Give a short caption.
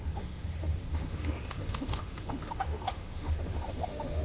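Hens and roosters clucking as they feed.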